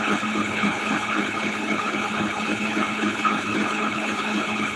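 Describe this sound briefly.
Electric countertop blender running steadily at full speed, grinding chopped onion and tomato with liquid into a smooth drink, with a constant motor hum under the whir.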